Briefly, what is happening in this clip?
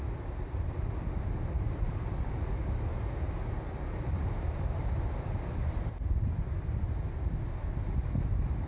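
Ocean surf breaking on a beach, a steady rush of foaming waves with heavy wind rumble on the microphone.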